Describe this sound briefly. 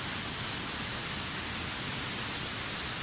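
Steady rush of Tinuy-An Falls, a wide multi-tiered curtain waterfall: an even wash of falling water with no rhythm or change.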